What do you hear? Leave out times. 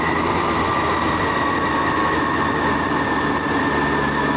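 Yamaha FJR1300's inline-four engine running steadily as the motorcycle cruises, heard from on the bike, with a steady high whine over the engine note.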